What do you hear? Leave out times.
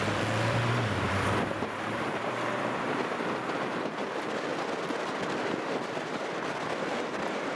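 Steady road and wind noise from a car driving through town.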